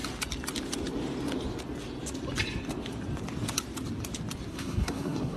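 Golden snub-nosed monkey eating berries: irregular sharp chewing and smacking clicks over steady low background noise.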